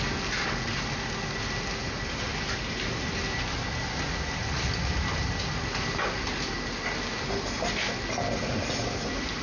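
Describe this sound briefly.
Scattered light knocks and clatters of tubular metal chairs and cardboard boxes being moved about, over a steady background hiss.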